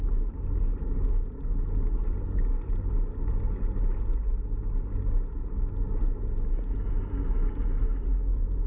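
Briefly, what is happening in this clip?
Steady low rumble of wind buffeting a bicycle-mounted camera's microphone while riding, mixed with tyre noise on asphalt.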